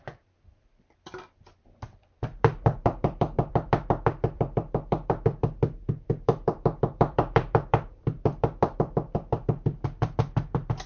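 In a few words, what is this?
ink pad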